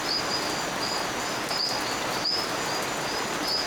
Soundscapes > Nature
Gentle rain turns to moderately heavy rain in the evening, before becoming gentle again. Crickets and other insects can be heard. While this is a somewhat rural area, human sounds are possible as well.